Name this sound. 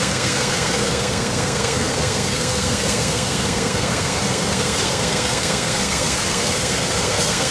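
corn thresher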